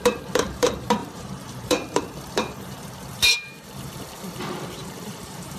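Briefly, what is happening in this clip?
Sliced onions sizzling in oil in a metal pot, with a steady hiss. A metal spoon stirring them knocks and scrapes against the pot in quick runs of sharp clinks.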